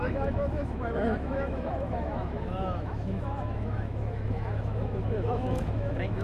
During my arabic class, firedrill, people hanging around outside, truman college, chatter